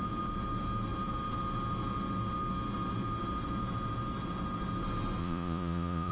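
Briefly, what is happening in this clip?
Bell 206 JetRanger's Allison 250 turboshaft spooling up on the ground, its turbine whine climbing steadily in pitch.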